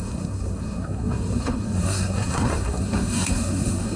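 Small boat's two-stroke outboard motor idling with a steady low hum, with scattered light clicks and knocks from gear being handled aboard.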